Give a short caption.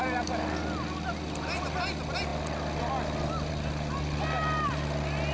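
Distant shouts and calls of players across an open soccer field, over a steady low mechanical hum. A few sharp knocks stand out.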